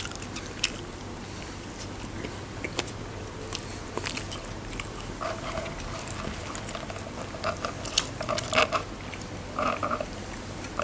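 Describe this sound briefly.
Close-miked chewing and crunching of crisp snack food, with irregular sharp bites and mouth sounds; the pastries are described as very crunchy.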